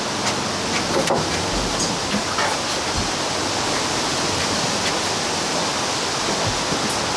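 Steady background hiss with a few light taps and knocks, the sharpest about a second in, from puppies' paws moving about on a wooden deck.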